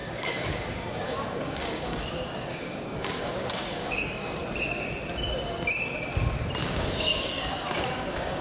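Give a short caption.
Sound of a busy badminton hall during matches: sharp racket hits on the shuttlecock at irregular intervals, short high squeaks of shoes on the wooden court floor, and a steady background of voices.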